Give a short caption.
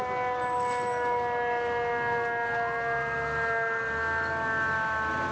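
FDNY fire truck's mechanical siren winding down, its pitch falling slowly and steadily the whole time.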